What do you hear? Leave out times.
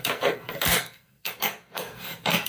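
Adjustable wrench clicking and clanking on a bathroom faucet's cartridge housing nut as it is forced loose, with tools knocking against the sink. A string of irregular clicks and knocks.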